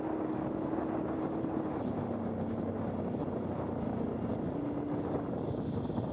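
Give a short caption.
Dual-sport motorcycle engine running under way on a dirt trail, its pitch stepping up and down with throttle and gear changes.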